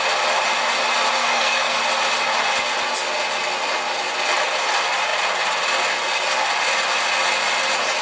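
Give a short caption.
Drill press running, its bit cutting into steel square tubing and flat strap, a steady grinding drilling sound without a break.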